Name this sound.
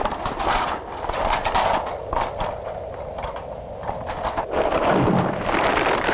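barbecue grill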